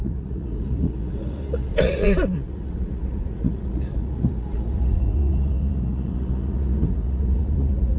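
Low, steady road and engine rumble heard inside a moving car's cabin. It grows a little louder about four and a half seconds in. A single short vocal sound comes about one and a half seconds in.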